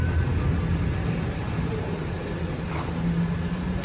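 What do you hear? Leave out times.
A vehicle engine running.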